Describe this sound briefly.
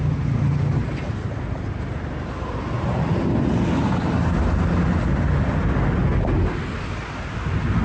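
Street ambience of road traffic, cars passing, with wind rumbling on the microphone; the sound changes abruptly several times as short clips are cut together.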